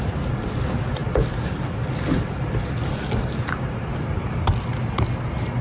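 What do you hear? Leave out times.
Bread dough being kneaded and shaped by hand on a table: a handful of sharp knocks and slaps as the dough is pressed, turned and set down, over a steady low background noise.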